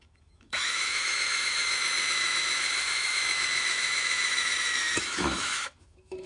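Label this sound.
cordless drill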